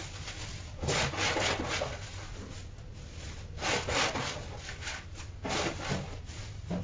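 Two mating cats scuffing against each other and the tiled floor: about four short, scratchy rasps of fur and claws.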